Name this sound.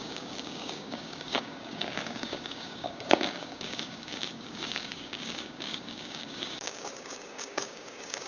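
spatula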